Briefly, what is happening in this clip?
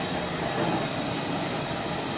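Gas torch flame burning with a steady hiss as it heats a bronze sculpture for hot patina work.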